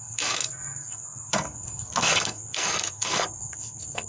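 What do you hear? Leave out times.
Ratcheting wrench on a long socket extension tightening the upper engine mount bolt to its torque specification: clusters of sharp ratchet clicks as the handle is worked back and forth.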